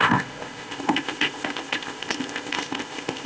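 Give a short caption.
Plastic spoon stirring paint into glue in a plastic bowl.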